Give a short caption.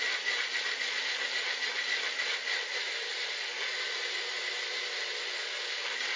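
Magic Bullet personal blender running steadily with a high whine, pureeing fresh salsa ingredients.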